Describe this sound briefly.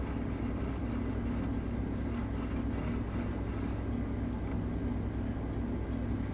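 Steady low electrical hum of room equipment, with faint, soft scratching from a cotton bud being rubbed along a tiny brass anchor chain.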